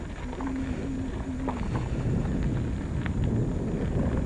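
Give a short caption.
Wind buffeting the action-camera microphone while a bicycle rolls along a dirt track, with small clicks and crunches from the tyres on the loose surface.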